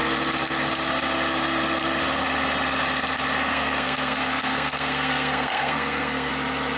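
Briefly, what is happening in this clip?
Vermeer S800TX tracked mini skid steer's engine running steadily under work, with branches cracking and snapping a few times.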